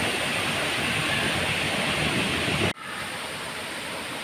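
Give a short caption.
Heavy rain falling steadily, an even hiss.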